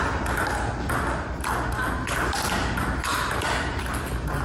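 Celluloid-style table tennis ball striking rubber paddles and the table top in a rally: about eight sharp, irregular clicks.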